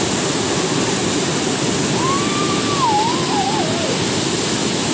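Waterfall pouring into a rock pool: a steady, loud rush of falling water. About two seconds in, a single wavering call rises, then falls, and lasts under two seconds.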